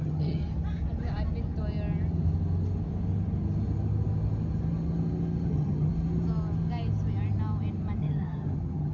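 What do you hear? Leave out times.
Steady low rumble of a road vehicle's engine and road noise, heard from inside the cabin while it drives. Voices talk in the background now and then.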